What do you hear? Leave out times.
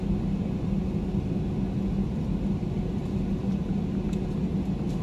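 Steady cabin noise inside an Airbus A320-200, a constant low hum from its CFM engines running evenly as the aircraft waits before the takeoff roll, with a faint click or two.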